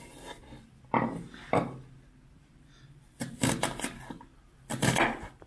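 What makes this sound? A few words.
knife chopping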